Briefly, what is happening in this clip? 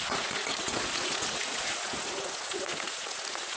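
Cubed carrots, potatoes and green beans sizzling in hot oil in a metal kadai, with a steel spatula scraping and clinking against the pan as they are stirred.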